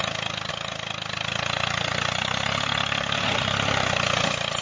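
An engine running steadily at low speed, with an even low rumble throughout.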